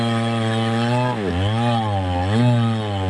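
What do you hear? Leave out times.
Two-stroke chainsaw running at high throttle while cutting a large trembesi (rain tree) trunk.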